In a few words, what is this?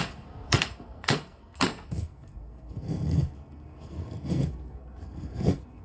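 wood knocking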